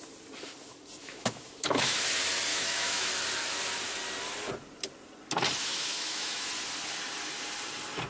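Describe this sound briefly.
A car's electric window motors running as the windows are lowered, each run starting with a click.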